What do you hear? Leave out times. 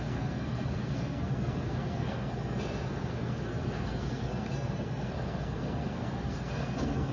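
Steady low hum and noise of a supermarket.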